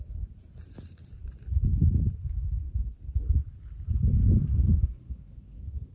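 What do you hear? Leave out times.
Wind buffeting a handheld phone microphone.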